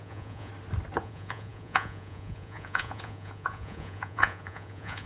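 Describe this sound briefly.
A metal fork clinking and knocking against a tray while raw lamb cutlets are turned in olive oil: irregular sharp clicks, some close together, over a faint steady hum.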